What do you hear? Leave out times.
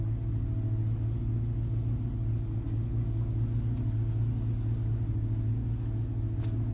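Houseboat's twin engines running steadily under way, a deep even drone heard inside the helm cabin.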